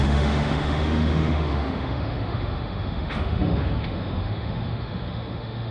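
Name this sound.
traffic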